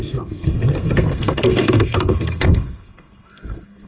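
Several sharp knocks and bumps of fishing gear and feet on a carpeted boat deck, mixed with brief voice sounds, as a traíra is being brought to the landing net. It falls quiet for about the last second.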